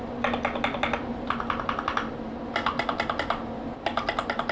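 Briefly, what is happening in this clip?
Mechanical keyboard typing on a Tofu WKL with lubed Gateron Yellow linear switches, SA-profile keycaps and GMK screw-in stabilizers.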